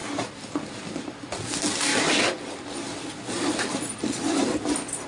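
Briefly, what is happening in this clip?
Rustling and handling of a fabric tote bag as it is turned over and searched inside.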